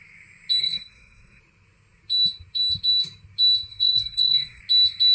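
Electric touch-control hob beeping as it is switched on: one short, high beep, then about a dozen quick beeps in short runs as the controls are pressed.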